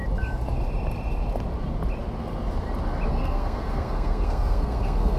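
City street traffic: buses and cars running with a steady low rumble, plus a few faint short high tones.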